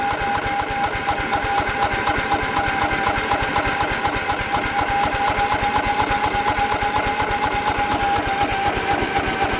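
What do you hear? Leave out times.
Riding lawn mower's small gasoline engine running at a steady speed with a fast, even firing rhythm.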